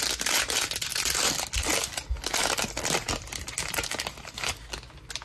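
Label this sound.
card pack wrapper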